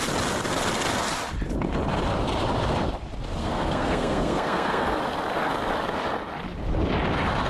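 Skis scraping over hard-packed, tracked snow on a downhill run, mixed with wind rushing over the microphone. The noise is loud and steady, with brief dips every couple of seconds.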